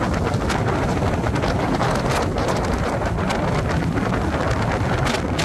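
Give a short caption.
Wind buffeting the microphone through the open windows of a car moving at motorway speed, a steady rush with frequent crackling pops, over road and engine noise.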